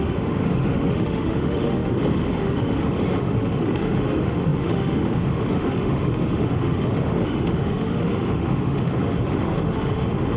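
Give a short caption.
High-speed passenger ferry under way: a loud, steady rumble of the engines mixed with the rush of the churning wake and wind.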